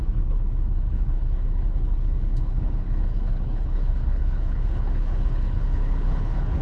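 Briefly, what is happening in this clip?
Semi truck's diesel engine and road noise heard from inside the cab while the truck drives slowly: a steady low rumble.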